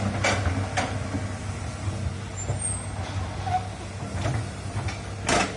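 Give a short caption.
Hydraulic excavator's diesel engine running steadily under digging load, with repeated metallic clanks and knocks from the bucket and boom linkage as it scoops soil from a ditch.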